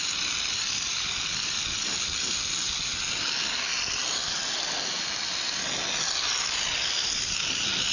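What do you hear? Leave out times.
Compressed-air spray gun hissing steadily as it sprays underbody coating.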